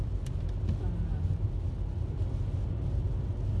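Inside a car's cabin on a rain-wet highway: steady low rumble of engine and tyre noise, with a few brief faint clicks.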